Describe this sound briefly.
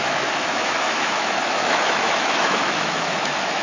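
Cobalt 24SD sterndrive boat running fast across the water: a steady rush of spray and wake off the hull.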